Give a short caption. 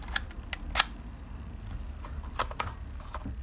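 Irregular sharp clicks and small knocks of a Leica IIIg rangefinder body and its Elmar 5 cm lens being handled and the lens unscrewed from the screw mount.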